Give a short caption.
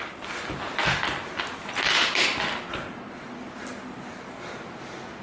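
A person lying on a wooden stage floor shifting their body, making a few soft rustles and knocks.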